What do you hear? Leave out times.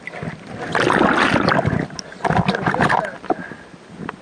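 Scuba exhaust bubbles heard underwater: two long, low, rumbling exhalations bubbling past the camera.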